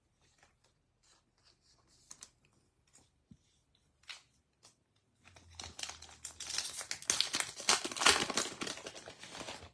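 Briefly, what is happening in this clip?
A Topps baseball card pack's wrapper being torn open and crinkled.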